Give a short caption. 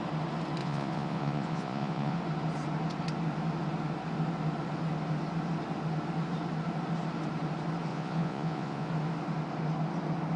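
Steady airliner cabin noise in flight: the even rush of engines and airflow through the fuselage, with a strong low hum that does not change.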